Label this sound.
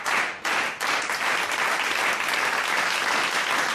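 applause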